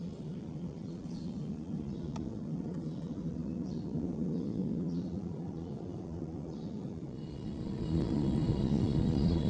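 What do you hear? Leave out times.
Boeing 747-400 jet engines on final approach, a steady low rumble that slowly grows louder as the airliner nears.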